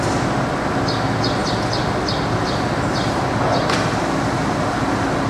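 Steady hum and air noise of workshop machinery running, with a quick run of about eight light, high ticks in the middle and a single sharper click just after.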